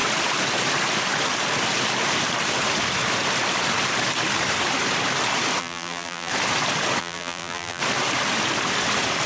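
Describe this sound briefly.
Small waterfall cascading over rocks into a pool: a steady, unbroken rush of falling and splashing water.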